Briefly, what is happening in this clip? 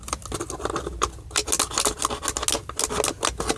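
Thin plastic water bottle crinkling and crackling as it is handled and cut through with a knife, a dense run of irregular sharp crackles and scratches.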